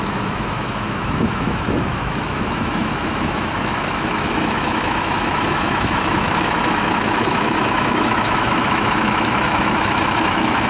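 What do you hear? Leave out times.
Volvo FM9.300 truck's 9-litre six-cylinder diesel engine idling steadily.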